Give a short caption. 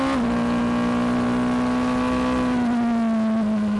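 Onboard sound of a Formula Two single-seater's engine at racing speed, mostly holding steady high revs.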